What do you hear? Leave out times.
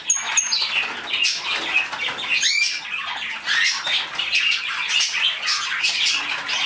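Small pet parrots foraging in a hay-filled steel tray: irregular rustling and crinkling of hay and paper mixed with scattered chirps.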